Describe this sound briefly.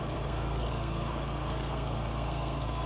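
Pressure washer running steadily under load, its wand spraying a high-pressure jet of water onto vinyl siding with a constant hiss over the machine's hum.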